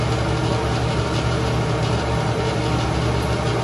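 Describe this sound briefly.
Steady low mechanical hum of a running motor.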